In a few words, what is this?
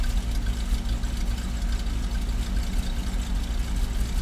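car engine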